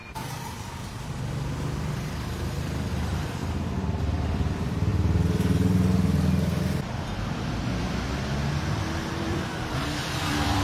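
Road vehicles passing close by, their engine noise building to a peak midway, then a second one whose engine pitch falls as it goes past. The sound cuts off abruptly near the end.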